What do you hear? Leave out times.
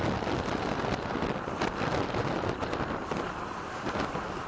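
Steady, loud wind noise buffeting the microphone of a camera carried on a road bike at race speed.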